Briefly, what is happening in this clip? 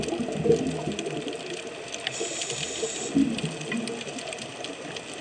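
Scuba diver breathing underwater through a regulator.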